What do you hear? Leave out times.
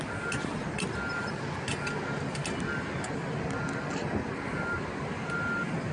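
Low rumble and wind noise aboard a Skyfari aerial tram gondola, with scattered clicks and rattles.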